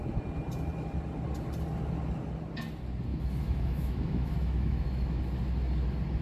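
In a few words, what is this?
train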